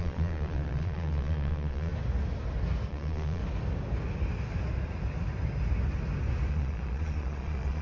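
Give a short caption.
Covered hopper cars of a freight sand train rolling past, a steady low rumble of steel wheels on rail.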